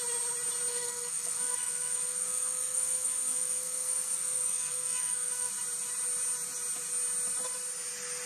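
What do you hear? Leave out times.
High-speed rotary carving tool on a flexible shaft running with a steady whine as its bit grinds into oak.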